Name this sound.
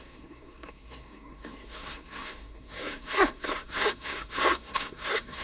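hand saw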